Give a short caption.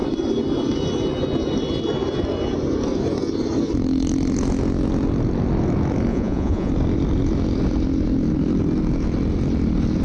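Honda motorcycle engine running while riding, a steady drone that eases off and picks up again a few times, under heavy wind rush and road rumble on the helmet-level microphone.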